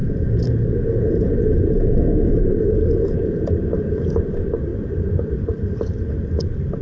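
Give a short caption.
Underwater sound through a submerged camera's housing.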